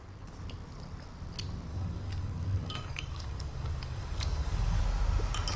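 A metal spoon clinking against a glass bowl, a short ringing clink about two and a half seconds in and a cluster of clinks near the end, with lighter clicks of eating in between.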